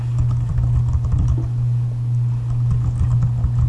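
Computer keyboard being typed on, a run of quick, irregular key clicks, over a steady low hum.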